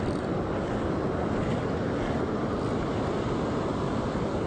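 Ocean surf washing up the beach in a steady rush.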